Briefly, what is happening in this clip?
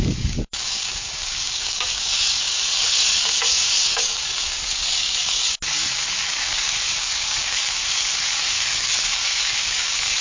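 Fish frying on a tawa over a wood fire: a steady, hissing sizzle of oil with a few faint pops.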